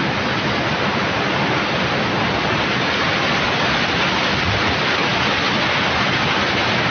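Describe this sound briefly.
Typhoon rain pouring heavily in a steady rush.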